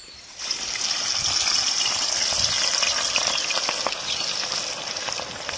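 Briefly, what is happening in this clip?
Marinated fish pieces sizzling in hot oil in a kadai.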